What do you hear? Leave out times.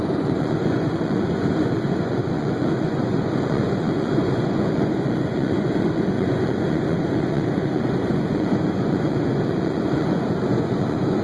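Helicopter in flight: a steady, even drone of engine and rotor noise with no change in level.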